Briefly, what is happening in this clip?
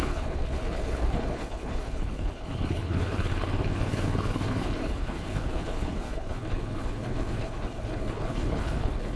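Motorcycle engine running under way on a mountain road.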